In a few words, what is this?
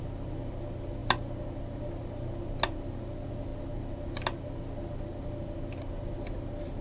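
computer clicks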